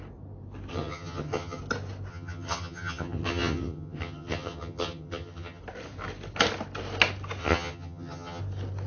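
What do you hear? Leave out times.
Hands handling packaging: irregular rustling, crinkling and small clicks, over a low steady hum.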